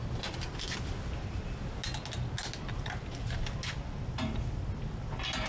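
Scattered clicks and clinks as a cordless drill with a socket is handled and fitted onto the reel mower's shaft, over a low rumble. Near the end the drill starts with a sudden loud, steady whir, spinning the mower's reel blades.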